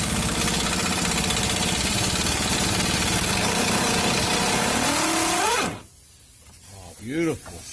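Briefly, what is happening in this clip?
Air impact wrench undoing the nut on a BMW E46 differential's rear mounting bolt: several short bursts.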